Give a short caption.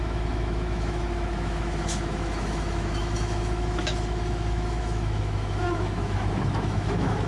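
A Kobelco mini excavator's diesel engine runs steadily, with its hydraulics working as it levers itself onto a truck bed.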